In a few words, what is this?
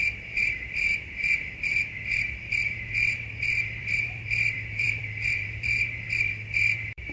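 cricket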